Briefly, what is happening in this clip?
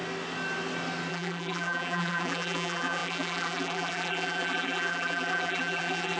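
Mazak SQR-200 CNC lathe running under power.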